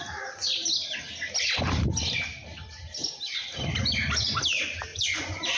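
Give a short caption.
Sparrows and bulbuls chirping and calling over one another, with several rushes of wing flaps as birds take off and land.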